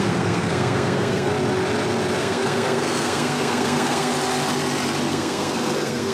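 A pack of dirt-track race cars running under power around the oval, their engines together making a loud, steady sound.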